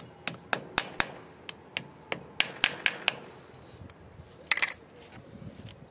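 Steel hammer tapping plastic wall plugs into drilled holes in a concrete ledge: about a dozen quick, sharp strikes, roughly four a second in two runs. About a second and a half after the last strike comes one brief scrape.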